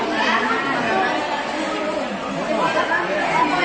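Several people talking at once: overlapping, steady conversation among a seated group.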